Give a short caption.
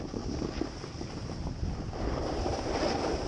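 Wind buffeting an action camera's microphone while a snowboard slides over snow, its base and edges hissing and scraping, with a few louder swells of scraping as the board turns.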